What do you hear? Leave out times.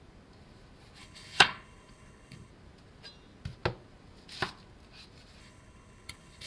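Chef's knife slicing peeled whole onions on a cutting board.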